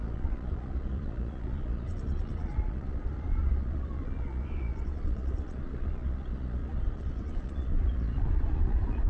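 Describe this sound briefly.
Outdoor ambience: a steady low wind rumble on the microphone, with three short, faint, high chirping trills.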